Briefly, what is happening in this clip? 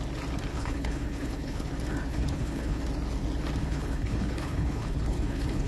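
Steady riding noise from a bicycle rolling down a rough gravel road: wind on the microphone and tyre noise over a low, even hum, with scattered faint clicks of grit.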